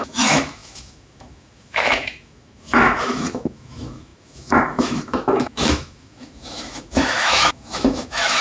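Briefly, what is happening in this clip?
Chef's knife shredding a savoy cabbage on a wooden cutting board: fast runs of crisp cuts, each stroke ending in a tap on the board. Later come slower, quieter single cuts through a cucumber.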